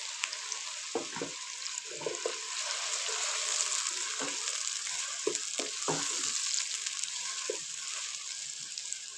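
Sliced onions sizzling in hot ghee in a pan, stirred with a wooden spatula that scrapes and knocks against the pan now and then.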